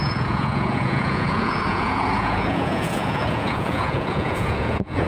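Heavy dump truck passing close by on the road: loud engine and tyre noise that swells about one and a half seconds in. There is a brief dropout near the end.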